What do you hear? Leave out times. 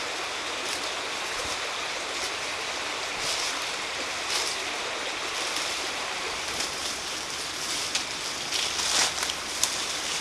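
Leaves rustling and dry brush crackling as people walk through forest undergrowth, with a few sharper crackles over a steady hiss.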